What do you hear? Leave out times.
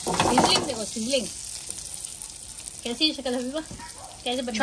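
Chopped beef kata-kat sizzling steadily in hot oil in a karahi on a gas burner.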